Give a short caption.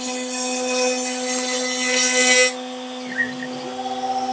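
Stepcraft M1000 CNC router's 1 kW MM-1000 milling motor spinning a surfacing cutter and facing the top of a wood panel. The spindle holds a steady whine throughout.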